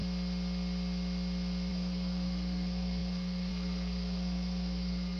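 Steady electrical mains hum with its buzzing overtones on the audio track, unchanging throughout.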